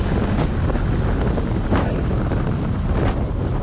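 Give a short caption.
Wind buffeting the microphone over the steady low rumble of a car driving along a road, with a few brief knocks scattered through.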